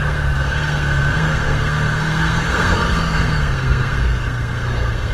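Side-by-side UTV engine running at low speed, heard from the driver's seat. Its note dips a little just past halfway as the throttle eases off.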